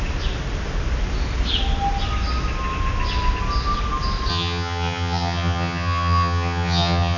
flute excercises, heard on a balcony in a backyard of Bethanien, Berlin.
(iphone 4s, tacam IXJ2, Primo EM172)